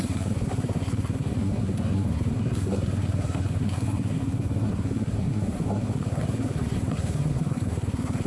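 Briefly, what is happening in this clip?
GPX Moto FSE300R dirt bike's engine running at a steady, low-pitched drone.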